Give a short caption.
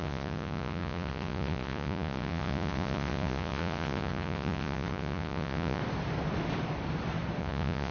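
Steady low drone of a large motor yacht's engines as it passes, mixed with the wash of water and wind on the microphone.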